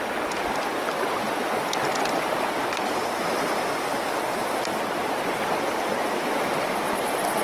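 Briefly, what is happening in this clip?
Steady rushing of a taiga river flowing over a stony bed, with a few faint clicks.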